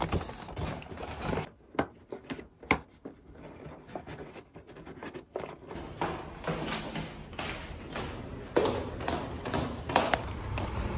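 Paper and cardboard rustling, scraping and knocking as a box is slid into a kraft paper shopping bag and the bag is handled by its handles. Near the end this gives way to a steady low outdoor noise.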